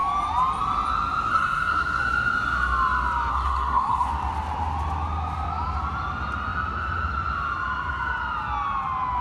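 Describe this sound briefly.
Fire engine's diesel engine rumbling low as it pulls away.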